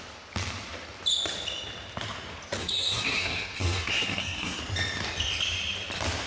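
A handball bouncing and slapping on a sports hall floor and into players' hands in irregular thuds. Sneakers squeak sharply on the floor throughout as the players cut and jump.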